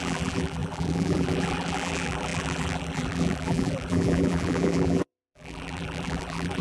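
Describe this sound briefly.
Gentle surf washing onto a sandy beach, with wind buffeting the microphone.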